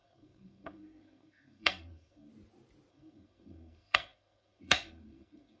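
Metal spoon stirring curry sauce in a pot, knocking against the pot four times with sharp clicks, the second and fourth the loudest, over a soft stirring sound from the sauce.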